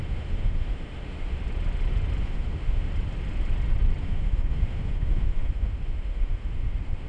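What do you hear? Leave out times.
Airbus A320-214 landing.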